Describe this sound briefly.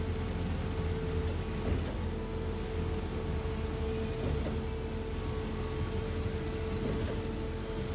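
Shotcrete machine running steadily as its robotic boom sprays concrete: a constant machine drone with a steady whine.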